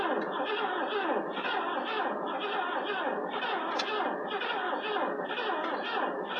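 A 1966 Lincoln's V8 being cranked on the starter during a first-start attempt, turning over without catching. It is a steady, even churn with about two beats a second.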